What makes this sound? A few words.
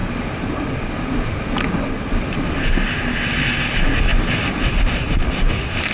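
jet ski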